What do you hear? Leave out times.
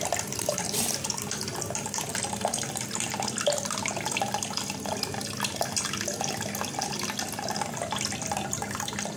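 Water from a homemade cement tabletop waterfall fountain trickling and splashing steadily down its leaf-shaped tiers into the basin, with many small drips.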